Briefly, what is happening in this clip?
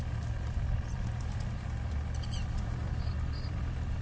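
Mahindra Thar CRDe's diesel engine running steadily at low revs as the 4x4 crawls slowly up a grassy slope.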